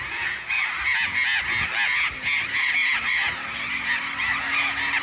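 A large flock of parrots calling, many harsh squawks overlapping without a break.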